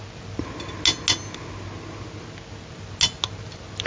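Hand ratchet crimping tool clicking as a metal terminal is crimped onto a wire: two sharp clicks close together about a second in, then another click about three seconds in.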